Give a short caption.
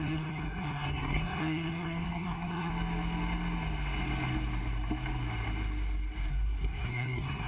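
ATV engine running under changing throttle while riding a muddy trail, its pitch rising and falling over and over as the rider gets on and off the gas, with a steady low rumble underneath.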